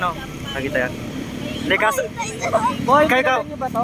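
Several people talking in short phrases, over a steady low rumble of road traffic.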